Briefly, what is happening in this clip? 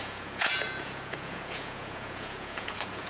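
Diamondback .308 AR-10 rifle being handled and its action worked. A quick rattle of clicks comes first.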